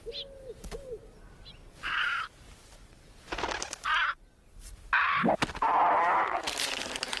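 An owl hoots a few times, then a cat snarls and screeches in harsh, raspy bursts that grow longer and louder, the loudest stretch filling the last three seconds.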